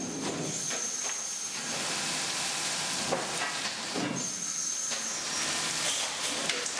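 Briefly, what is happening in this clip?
Crab processing plant noise: a loud, steady hiss with clattering knocks scattered through it, and a high thin whine that comes and goes several times.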